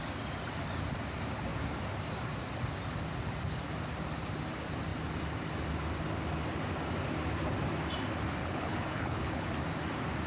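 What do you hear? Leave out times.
Steady rush of river water churning over rocks.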